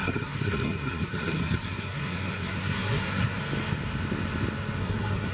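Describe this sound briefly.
John Deere 7280R tractor's six-cylinder diesel engine running steadily under load while pushing a laser-controlled levelling blade full of soil.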